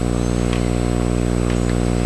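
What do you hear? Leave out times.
Steady electrical hum with many overtones over a constant hiss, a buzz running at an even level in the recording's audio.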